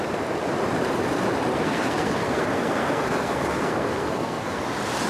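Ocean surf washing against a rock shelf: a steady rush of water that swells a little about one and a half seconds in, with some wind on the microphone.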